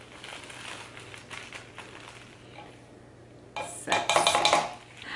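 Plastic measuring spoon scraping and tapping against a plastic measuring cup as almond flour is scooped and knocked in. The scraping is soft at first, then about four seconds in comes a louder run of quick taps and clatters against the cup.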